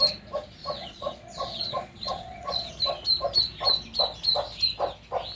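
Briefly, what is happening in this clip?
A duckling peeping shrilly over and over, with lower, fast repeated clucking calls from another bird running alongside.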